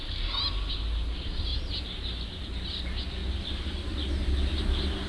Nangan Township, Lienchiang County - Birds singing
Birds singing, Traffic Sound, Small village